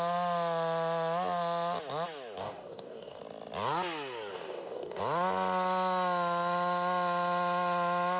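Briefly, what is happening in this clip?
Two-stroke chainsaw cutting through the base of a coconut palm trunk at full throttle, its steady engine note dipping in pitch as it bogs in the wood.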